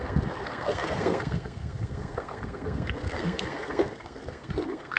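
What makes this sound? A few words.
sea waves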